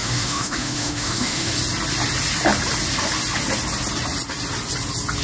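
Steady spray of water from a garden hose splashing onto a dog and into a plastic paddling pool, with one brief louder sound a little under two and a half seconds in.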